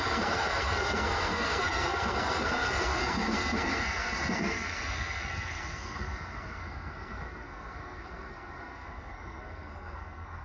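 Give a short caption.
The Cassiopeia Kikō train, a locomotive hauling silver E26-series passenger cars, passes close by. Its rumble builds to a peak as the train goes past.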